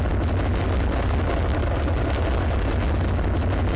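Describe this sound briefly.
The rumbling roar of a rocket explosion, boosted until it clips and distorts, running on as one unbroken, steady low rumble.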